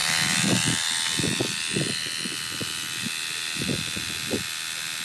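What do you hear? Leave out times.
Xiaomi Mi Portable Electric Air Compressor 1S running while it inflates a bicycle's rear tyre.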